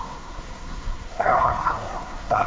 Soundscapes > Nature
Ambience Night StrangeWithDogsBirdWhistle
Record - Zoom h1n. I was interested in bird sound at night, and decided to recorded it part 1